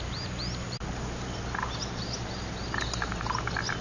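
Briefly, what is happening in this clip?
Outdoor village ambience.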